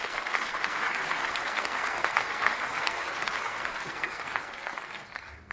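Applause, many hands clapping steadily, dying away about five seconds in.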